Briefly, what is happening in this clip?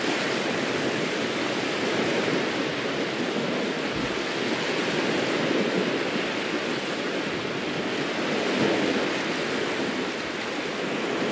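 Ocean surf washing onto a beach.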